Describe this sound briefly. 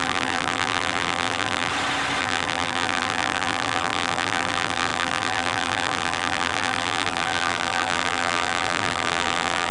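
Diesel engine of an 18-wheeler tractor truck idling steadily.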